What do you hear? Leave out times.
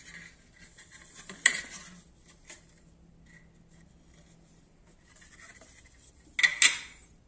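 A thin plastic 3D print being handled on a 3D printer's bed.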